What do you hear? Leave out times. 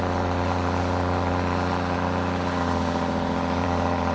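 Heavy construction machine's diesel engine running steadily.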